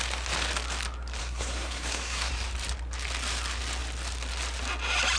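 Clear plastic bag crinkling and rustling as it is pulled off a printer, with a louder crinkle about four and a half seconds in.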